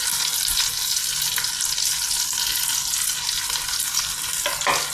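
Vegetables sizzling and crackling in hot oil in a deep nonstick pot, with a steady hiss. Freshly added shredded cabbage is frying with onion, capsicum and peas. A couple of brief knocks come near the end.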